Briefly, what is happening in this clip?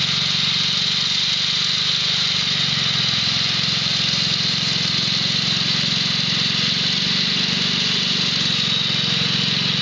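A 1967 Wheel Horse Lawn Ranger's 6 HP Tecumseh H-60 single-cylinder engine running steadily, driving a 32-inch snowthrower as it throws snow.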